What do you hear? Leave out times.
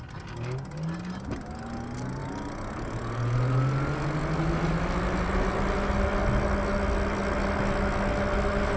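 Lyric Graffiti e-bike's electric motor whining.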